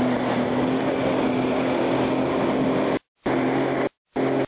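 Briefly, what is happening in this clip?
Jet ski engine running steadily at speed over the water.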